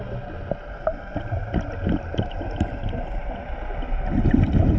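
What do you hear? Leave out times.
Scuba diver breathing through a regulator underwater: short hissing inhalations alternate with longer low, gurgling rumbles of exhaled bubbles, repeating several times.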